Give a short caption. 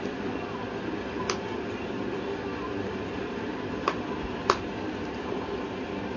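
A cockatoo chewing a red toy ring with its beak.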